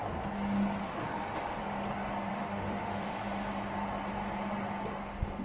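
A steady mechanical hum with one constant low tone, which stops abruptly just before the end.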